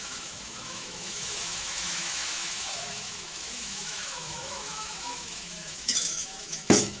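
Dosa batter sizzling on a hot dosa pan as it is ladled on and spread in a circle; the hiss builds over the first couple of seconds, then holds steady. Two sharp knocks come near the end, the second the louder.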